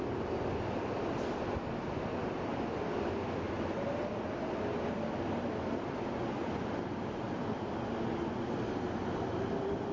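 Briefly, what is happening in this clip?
Tokyo Metro Tōzai Line subway train running into an underground station platform: a loud steady rumble.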